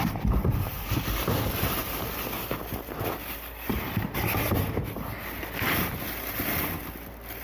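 Hands rummaging through a cardboard box of papers and photos: a plastic shopping bag crinkling, paper rustling and small knocks as items shift in the box.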